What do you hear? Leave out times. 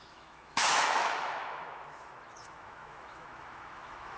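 A songbird sings a fast run of high chirps that steps down in pitch.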